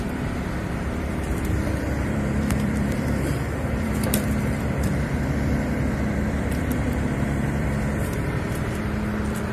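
Ship's engine running with a steady low drone, with a few light clicks over it.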